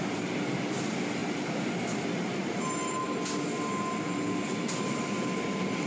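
Automatic car wash machinery running: a steady mechanical rumble with water spray and a low hum, broken by a few short hisses. A thin steady whine joins about two and a half seconds in.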